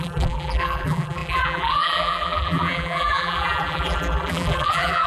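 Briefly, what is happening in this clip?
Indoor volleyball match sound: court shoes squeaking on the floor in several drawn-out squeaks, with a few sharp thuds of the ball being struck.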